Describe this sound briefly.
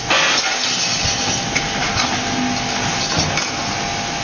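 Insulin syringe assembly machine running.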